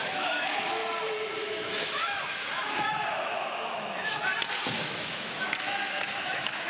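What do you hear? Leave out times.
Live ball hockey play on a dry indoor rink: sticks and the ball knocking now and then, under constant overlapping shouts from players and spectators, echoing in a large arena.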